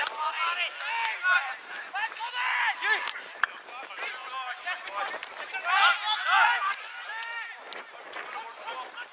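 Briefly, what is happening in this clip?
Shouted calls from football players and coaches on an open pitch, voices overlapping and coming and going, with a few sharp knocks of a ball being kicked.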